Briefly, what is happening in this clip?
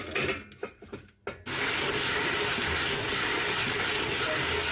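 A few metal clanks as the stainless steel roasting drum is handled.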